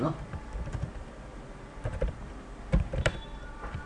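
Typing on a computer keyboard: scattered key clicks, with two louder keystrokes about three seconds in.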